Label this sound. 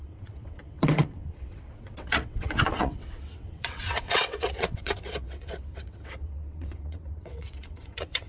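ratchet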